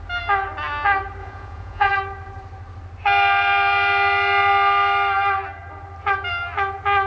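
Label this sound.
train horn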